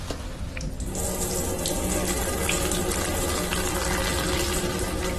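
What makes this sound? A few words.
urination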